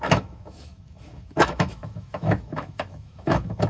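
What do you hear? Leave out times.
Irregular knocks and clunks, in bunches with short pauses between, of a coilover shock being worked up into a car's front suspension and strut tower.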